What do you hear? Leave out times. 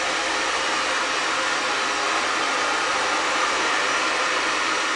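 Hair dryer blowing steadily, a continuous airy rush with no pauses.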